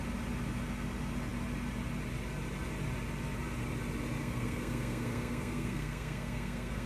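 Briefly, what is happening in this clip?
The newly installed replacement draft inducer motor of a 2003 Carrier gas furnace is running at start-up with a steady hum. It runs smoothly on its new bearings, without clanking, and is the first stage of the furnace's ignition sequence.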